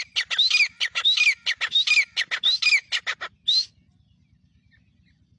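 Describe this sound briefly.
Male black francolin calling.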